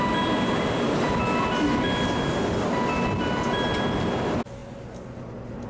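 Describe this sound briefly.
Running noise of an N700A Shinkansen train at speed, heard inside a passenger car.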